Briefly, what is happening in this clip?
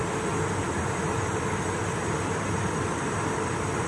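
Steady flight-deck noise of a jet aircraft in cruise at 35,000 ft: an even rush of airflow and air conditioning with a few faint steady hums.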